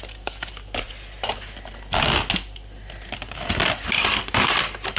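Paper and packaging being handled: rustling and crinkling with small clicks and taps, the loudest crinkle about two seconds in.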